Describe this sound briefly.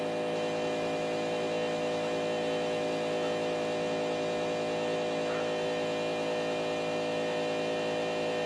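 Steady electrical hum of a CNC pen-plotting machine's stepper motors and drivers while it draws with a fountain pen: many fixed tones held unchanged, with a faint short chirp now and then.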